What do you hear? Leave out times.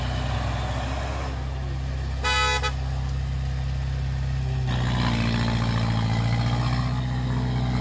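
Diesel engines of a small Komatsu crawler bulldozer and a dump truck working under load.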